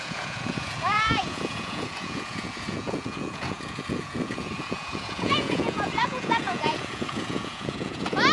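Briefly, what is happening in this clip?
Remote-control toy construction vehicles, a tracked excavator and a dump truck, running on a concrete path with a steady small-motor whir. High children's voices call out now and then over it.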